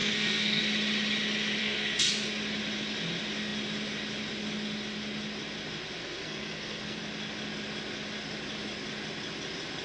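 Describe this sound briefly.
Freightliner Coronado glider semi truck's diesel engine running at low speed, heard from inside the cab as a steady hum.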